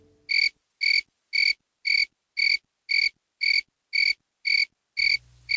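A cricket chirping steadily: short, high, clear chirps about two a second.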